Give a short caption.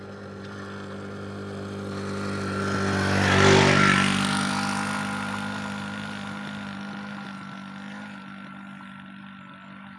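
A motor vehicle driving past.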